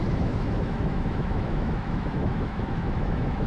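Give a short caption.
Steady wind rush on the microphone of a bicycle riding at speed, with road noise underneath and a faint steady whine.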